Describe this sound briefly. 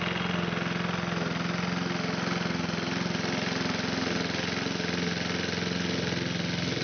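Vintage Goodall rotary lawn mower's 3-horsepower Briggs & Stratton four-stroke engine running steadily while the mower cuts grass.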